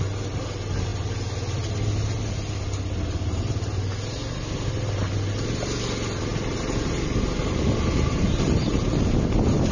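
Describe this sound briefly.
Motorcycle engine running at low speed as the bike rolls slowly over a rough gravel lane.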